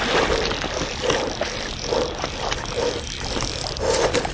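Fly reel being wound in during the fight with a hooked trout, a rhythmic pulse about twice a second with faint clicks, over a steady low rumble of wind and river on the microphone.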